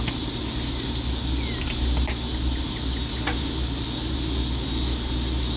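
Light plastic clicks and taps from handling a lip gloss tube and its applicator wand, the sharpest about two seconds in, over a steady low hum.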